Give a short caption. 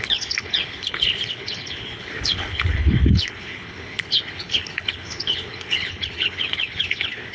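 Rose-ringed parakeets and house sparrows feeding on scattered rice: steady, quick bird chirping with many short sharp clicks of beaks pecking grains off the concrete.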